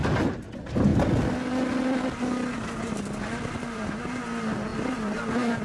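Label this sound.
rally car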